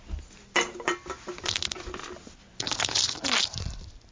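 Handling noise close to the microphone: a sharp knock just under a second in, a quick cluster of clicks, then a longer stretch of crinkly rustling.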